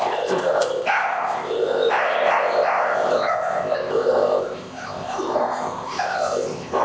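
Shelter dogs in chain-link kennels barking, yipping and howling, several calls overlapping almost without pause.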